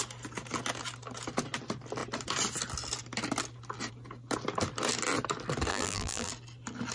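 Clear plastic blister packaging crinkling and crackling in irregular bursts as it is handled and pulled apart to free a toy's stand, busiest about four and a half to five and a half seconds in, over a steady low hum.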